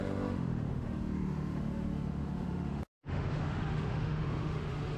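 Street traffic rumble with a motor vehicle's engine, its pitch falling in the first half-second as it passes. The sound cuts out briefly about three seconds in, then steady traffic rumble returns.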